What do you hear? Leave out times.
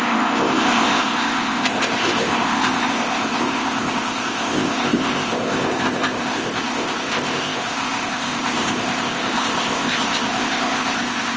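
Railroad tie puller working along the track, its engine and hydraulics running loud and steady with a constant hum as it pulls old wooden crossties out from under the rails.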